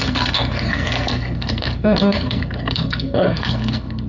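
A plastic Skittles packet being handled: rapid small crinkles and clicks from the wrapper and the candies inside.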